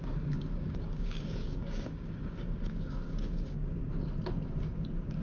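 Cup noodles being eaten: chopsticks and a spoon scraping and clicking in a paper noodle cup as noodles are lifted, in small scattered sounds over a steady low hum.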